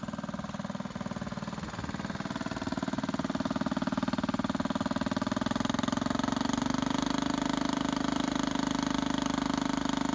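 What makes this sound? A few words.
tractor engine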